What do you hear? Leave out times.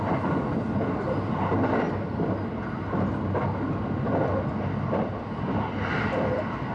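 Limited express electric train running at speed, heard from inside the passenger cabin: a steady rumble of wheels on rail, with a few faint ticks.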